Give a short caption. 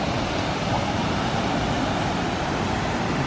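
Steady rushing noise of the volcano's waterfall pouring into the wave pool, with wind on the microphone.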